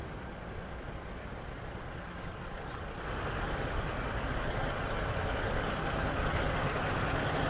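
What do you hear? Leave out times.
Heavy truck engines running, a steady low rumble.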